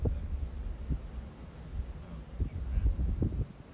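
Storm wind buffeting the phone microphone in uneven gusts: a low rumble with several short pops.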